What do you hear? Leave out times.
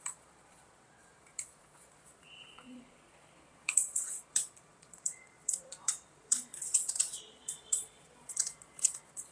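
Thin plastic yogurt cup crackling and clicking as it is squeezed and scraped out with a wooden spatula. A few scattered clicks come first.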